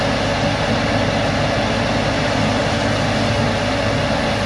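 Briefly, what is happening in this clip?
Gleaner M2 combine running steadily while harvesting corn, its engine and threshing machinery giving a constant drone.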